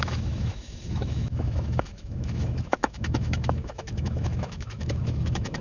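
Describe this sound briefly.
Carrot rasped in quick repeated strokes over a plastic vegetable slicer into a plastic colander.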